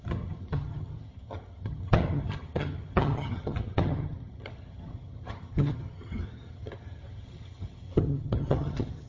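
Irregular thuds and knocks of a climber's hands and rubber climbing shoes hitting plastic holds and the wooden panels of an overhanging bouldering wall, the loudest about two seconds in.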